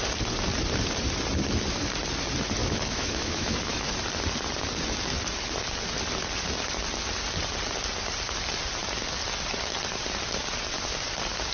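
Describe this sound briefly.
Steady rain falling.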